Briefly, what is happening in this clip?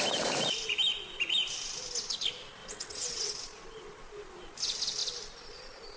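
Whole potatoes boiling in an aluminium pot of water, a steady bubbling with many small pops, while birds chirp now and then.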